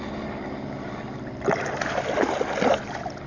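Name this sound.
fish splash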